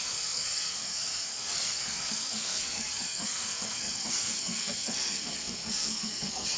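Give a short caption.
HSB metre-gauge steam locomotive 99 7232-4 pulling away on full throttle, with a loud hiss of steam from its open cylinder drain cocks and exhaust beats coming through.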